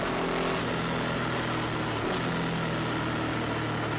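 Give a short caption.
Motorcycle with a Honda CB500X's parallel-twin engine and an aftermarket Staintune exhaust.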